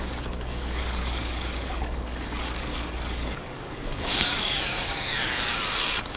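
A baitcasting reel's spool whirs as a lure is cast, the whir falling in pitch over about two seconds, then a sharp click as the reel is engaged. Before the cast a low steady hum stops about three and a half seconds in.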